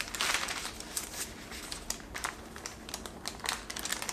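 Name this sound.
paper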